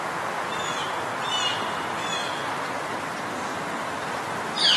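Bird calls over a faint, steady background hum: three short chirps about a second in, then a louder call sweeping downward in pitch near the end.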